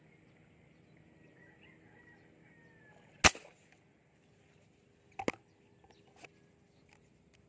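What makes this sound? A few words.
airgun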